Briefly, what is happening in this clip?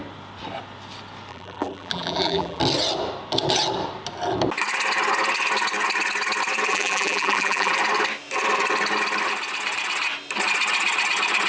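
Hand files rasping on the steel of a spring-steel knife, in long runs of strokes with brief breaks.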